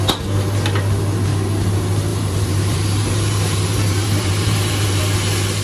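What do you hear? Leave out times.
Shredded vegetables sizzling in a hot wok while a slotted metal spatula stirs them.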